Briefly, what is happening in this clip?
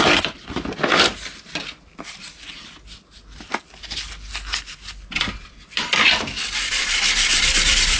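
A cloth rubbed back and forth over a carbon-fibre tube.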